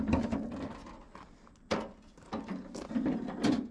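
Knocks and clunks of a tractor's body panels being handled and set in place, with three sharper knocks among lighter rattling.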